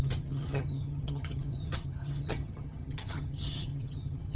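Small cooked snails being sucked out of their shells: a string of short sucking clicks and slurps, with shells clicking against a steel plate, over a steady low hum.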